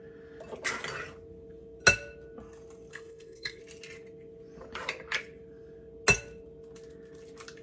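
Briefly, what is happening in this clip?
Eggs being cracked one after another on the rim of a mixing bowl.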